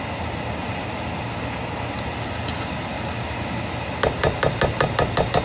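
A spatula knocking against a nonstick wok while stir-frying cabbage: a quick run of about eight sharp knocks a little over four seconds in, and one more near the end, over a steady background hiss.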